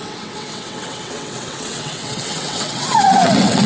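Inflatable snow tube sliding down a packed-snow run toward the microphone, a hiss of snow that grows steadily louder as it approaches. About three seconds in, the rider gives a short cry that falls in pitch.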